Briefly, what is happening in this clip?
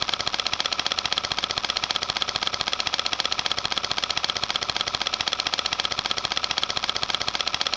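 Film projector running: a steady, rapid mechanical clatter that does not change.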